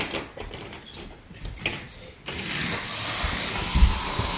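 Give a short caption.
Rustling and a few light clicks.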